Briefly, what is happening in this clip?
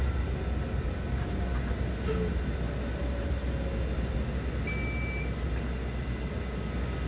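Steady low rumble of a city bus in motion, heard from inside the cabin.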